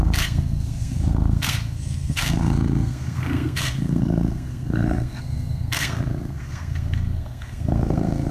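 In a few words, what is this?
cat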